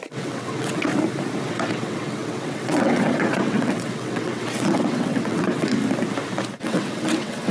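Plastic ball knocking and rattling around the track of a circular cat scratcher toy as a cat bats it with its paw: irregular sharp clicks, several close together about three seconds in.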